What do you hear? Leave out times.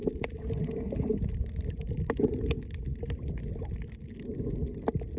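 Underwater sound picked up by a camera beneath the surface: a continuous low, muffled rumble of moving water, with many small clicks and crackles throughout.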